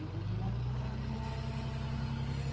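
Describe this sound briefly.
Heavy earthmoving machine's diesel engine working under load.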